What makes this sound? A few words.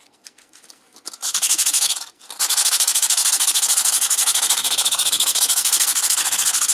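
sandpaper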